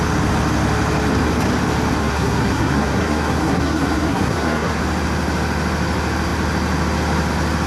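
Diesel engines of a self-loading concrete mixer truck and a trailer concrete pump running steadily as wet concrete is discharged from the drum into the pump hopper.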